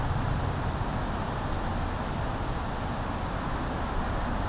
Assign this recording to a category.
Soundscapes > Nature